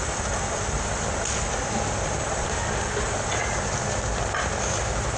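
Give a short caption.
Pork trotters simmering in braising sauce in an aluminium pot: a faint, steady bubbling hiss with a couple of small clicks.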